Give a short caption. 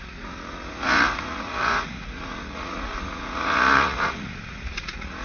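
Dirt bike engine being ridden, its pitch rising and falling again and again as the throttle is opened and closed.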